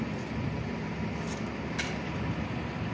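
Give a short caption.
Fire engine's diesel engine running steadily on scene, a constant hum with a faint steady tone above it. A couple of sharp clicks cut through it.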